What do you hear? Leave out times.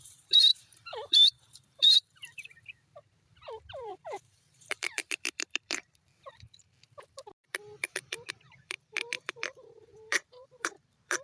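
Female grey francolin (teetar) calling.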